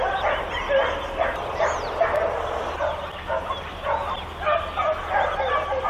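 Several dogs at a boarding kennel barking continuously, their barks overlapping at different pitches with no break.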